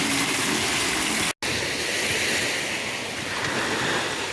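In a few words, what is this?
sea waves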